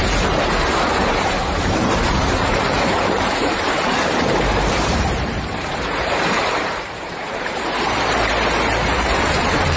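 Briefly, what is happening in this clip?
Water splashing and churning as a crocodile thrashes through shallow water, dragging its prey, in swelling surges of noise.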